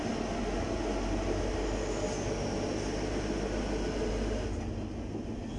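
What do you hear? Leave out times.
Konstal 105Na tram running along the track, heard from inside the driver's cab: the steady running noise of its wheels on the rails and its motors.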